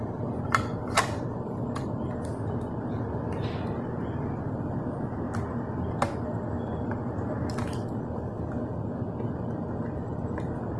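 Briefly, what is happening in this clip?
Scattered sharp clicks and taps, about a dozen, from a First Gear scale-model front-load garbage truck as its lift arms and toy container are worked by hand, over a steady low hiss.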